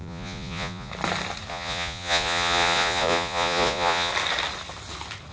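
Black plastic mailer bag crinkling and crackling as it is handled and opened, with irregular small crackles that grow busier about one and a half seconds in.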